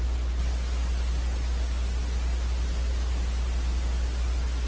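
Steady hiss with a constant low hum underneath, the recording's own background noise with no other sound on top.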